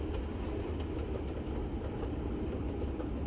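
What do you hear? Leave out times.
Narrow-gauge Kurobe Gorge Railway train running along the track, heard from an open-sided passenger car: a steady, loud rumble and rattle of wheels on rails.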